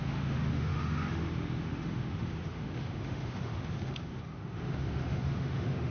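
Street traffic noise: motorbike and car engines running close by as a steady low hum.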